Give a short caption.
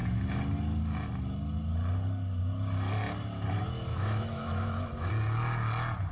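Off-road race vehicles on a dirt short course, their engines running hard and revving as several pass one after another, pitch rising and falling with each pass.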